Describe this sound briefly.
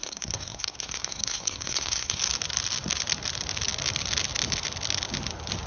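A teepee-stacked campfire of dry sticks crackling and popping as it catches.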